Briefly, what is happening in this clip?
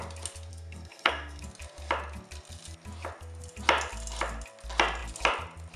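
Chef's knife slicing through a raw carrot and striking a wooden cutting board: about a dozen sharp chops at an uneven pace.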